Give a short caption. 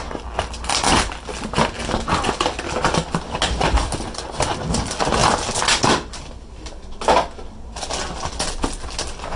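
Clear plastic packaging of a boxed model railway coach crinkling and clicking as the coach is worked out of its plastic sleeve and moulded tray, in irregular rustles and snaps.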